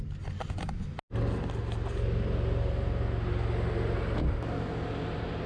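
Car engine and road noise heard from inside the moving car, broken by a sudden cut about a second in. After it a steady engine hum, with a brief louder swell about four and a half seconds in.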